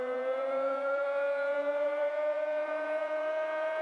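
A boxing ring announcer's voice drawing out the fighter's name 'Ortiz' in one long, loud held call, its pitch slowly rising.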